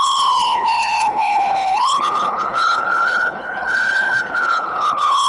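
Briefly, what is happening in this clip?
Fire engine siren wailing: the tone jumps up, climbs slowly to its peak.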